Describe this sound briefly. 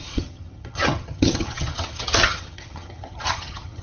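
Plastic wrapping on a pack of football trading cards crinkling and tearing as it is opened by hand, in a run of short crackly rustles, over a steady low electrical hum.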